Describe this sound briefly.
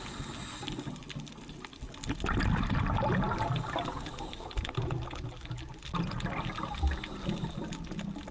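Scuba diver breathing through a regulator underwater, heard through a camera housing.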